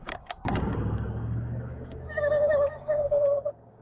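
Bicycle riding noise on a handheld camera: a few sharp knocks, then a loud steady low rumble of wind and tyres on asphalt. A wavering high tone sounds in two stretches near the end.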